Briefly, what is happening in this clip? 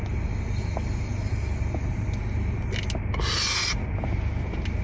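A long, quiet inhale from a vape cartridge pen, heard as a faint hiss over a steady low rumble inside a car.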